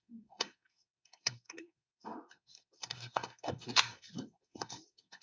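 Irregular small clicks and clatters of hands working at a desk, a few at first, then coming thick and fast from about halfway through.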